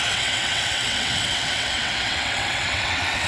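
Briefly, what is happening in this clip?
Twin turbofan engines of a taxiing Hawker 800-series business jet, a steady jet roar with a turbine whine.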